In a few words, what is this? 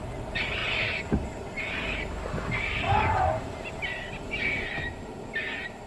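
bird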